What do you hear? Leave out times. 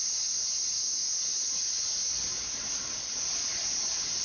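Cashew nut peeling machine running with a loud, steady, high-pitched hiss.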